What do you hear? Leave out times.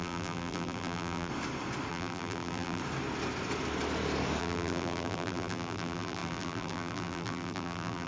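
Rice combine harvester working a paddy: a steady engine and machinery drone that swells louder several times.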